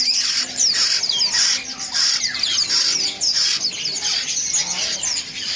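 Many caged birds squawking and chirping together: a steady stream of short, high, falling calls overlapping one another.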